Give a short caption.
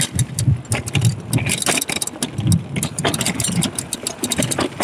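Carrera Hellcat hardtail mountain bike clattering and rattling as it is ridden over rough trail, a dense irregular jangle of jolts and knocks.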